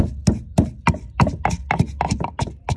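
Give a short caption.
Wooden pestle pounding chillies and garlic in a wooden mortar.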